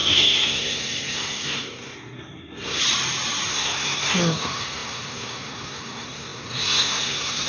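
A steady hiss that fades away briefly between one and a half and two and a half seconds in, then returns and grows louder again near the end.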